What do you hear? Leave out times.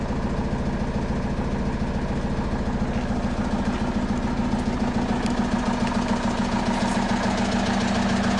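Citroën Jumper 2.2 HDi four-cylinder turbodiesel idling steadily.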